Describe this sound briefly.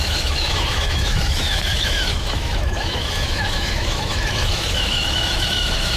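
Traxxas TRX-4 Sport RC crawler's electric motor and geartrain whining, the pitch rising and falling with the throttle.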